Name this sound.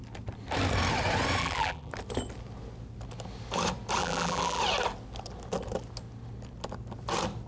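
cordless drill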